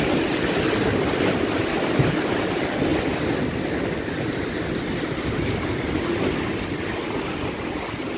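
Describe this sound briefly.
Sea waves washing against a concrete-block breakwater, a steady surf noise with wind on the microphone.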